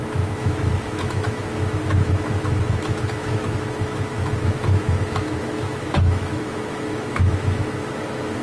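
Scattered soft taps and clicks at an uneven pace, like keys being pressed, with a sharper click about six seconds in and another a second later, over a steady electrical hum.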